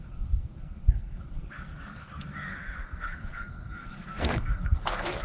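A crow cawing: two harsh calls close together near the end, with fainter, higher wavering calls before them.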